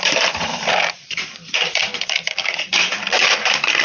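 Plastic building blocks clattering and knocking as a plastic toy truck is pushed into them across a hard floor, with a scraping rustle and several sharp knocks, the loudest near the end.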